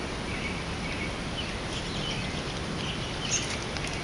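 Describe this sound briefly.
Outdoor field ambience: a continuous faint chorus of high chirping calls over a steady low hiss, with a few soft clicks.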